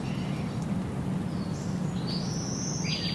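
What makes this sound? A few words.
owl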